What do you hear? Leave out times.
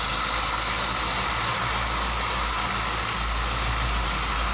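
The 327 cubic-inch small-block V8 of a 1963 Chevrolet Bel Air running at low speed with a steady exhaust rumble.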